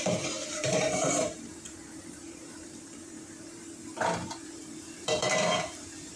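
Steel kitchenware clinking and clattering: a metal slotted spoon against a steel pan and a perforated steel plate as fried shankarpali are tipped out. Several separate clatters, the loudest about five seconds in.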